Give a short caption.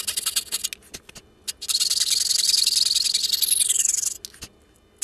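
Coping saw cutting a thin wooden blank, the footage sped up so the strokes run together into a fast, high rasp. It comes in four bursts with short pauses between them.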